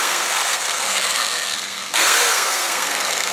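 Hand-held Black & Decker 3/8-inch electric drill running as its bit bores through a hard, winter-dried buckeye. It starts suddenly, eases a little, then gets louder again just past halfway.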